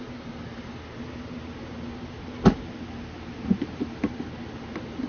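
Plastic ammo box being shut: one sharp snap of the lid about halfway through, then several lighter clicks and taps as the latch is handled. A low steady hum sits underneath.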